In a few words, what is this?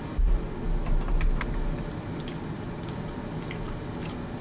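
clicks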